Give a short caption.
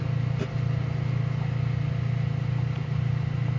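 Diode laser cutter running: a steady drone from its fans and motors, with thin steady whines above it, as the laser head makes its passes through ABS plastic.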